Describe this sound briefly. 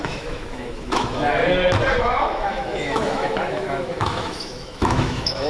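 Basketballs bouncing on a hardwood gym floor.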